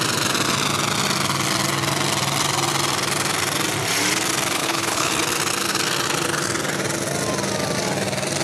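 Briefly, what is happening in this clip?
Rat rod doing a burnout: its engine held at high revs with the revs dipping and climbing back a couple of times, over the steady hiss of the rear tyres spinning and smoking on the pavement.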